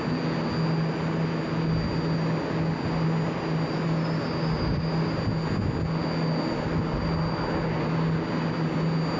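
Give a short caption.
BART train beside the platform: a steady mechanical hum with a constant low tone over a rushing noise, holding level without rising or falling.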